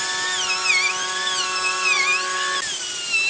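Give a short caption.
Electric trim router cutting a circular groove into a solid-wood tabletop.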